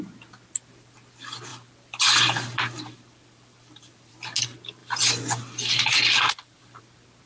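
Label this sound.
rustling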